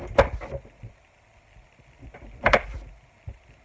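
A knife chopping boiled pork ribs on a plastic cutting board. There are two hard knocks of the blade striking the board, about two seconds apart, with lighter taps and cutting in between.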